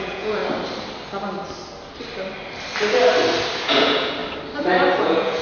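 Men's voices with drawn-out, wordless calls or strained groans during a timed dead hang from a pull-up bar; no clear words are heard.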